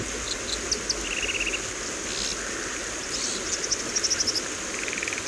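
Steady hiss of creek water with short, rapid pulsed chirps from night-calling insects or frogs, a few times over: a lower buzzy trill twice, and a run of higher pulses near the middle.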